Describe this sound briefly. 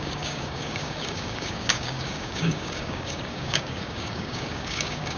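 A knife splitting and shaving green bamboo into thin strips.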